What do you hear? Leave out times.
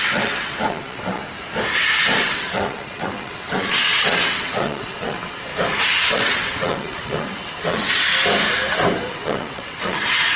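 0-6-0 steam locomotive working slowly.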